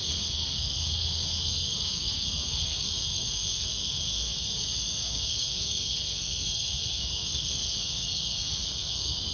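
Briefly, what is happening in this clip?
Cicada chorus: floury baker cicadas, with green grocer cicadas further off, making a steady, loud, high-pitched drone.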